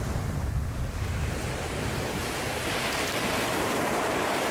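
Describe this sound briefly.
Wind buffeting the microphone and surf on the shore in a field recording of Anak Krakatau erupting.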